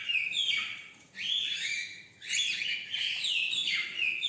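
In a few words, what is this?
cockatiel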